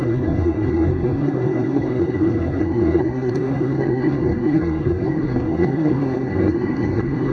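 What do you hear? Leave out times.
Jet airliner's engines heard inside the cabin at a window seat during the climb after takeoff: a steady roar with a strong low hum and a thin, high, constant whine.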